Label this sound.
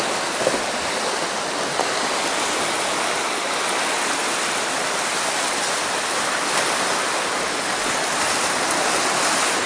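ocean waves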